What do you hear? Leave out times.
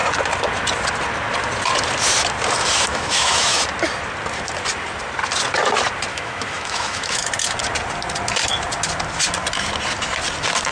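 Packaging being handled during an unboxing: a cardboard box, its lid and inner card sliding and knocking, and plastic bags crinkling as bagged model train coaches are lifted from their tray. The clatter and rustle come in irregular short bursts.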